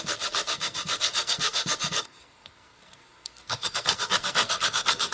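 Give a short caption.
Small hacksaw cutting through a thin wooden strip with quick back-and-forth strokes, in two bouts.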